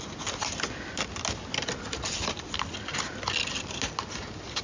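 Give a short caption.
Die-cut cardstock shape being worked free of its sheet by hand.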